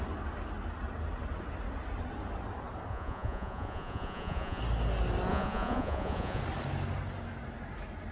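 Road traffic passing close by: a red double-decker bus goes past near the start, and a low rumble of passing vehicles swells loudest about four to six seconds in before easing off.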